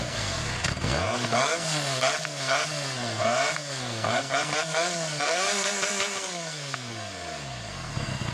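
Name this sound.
motorcycle engine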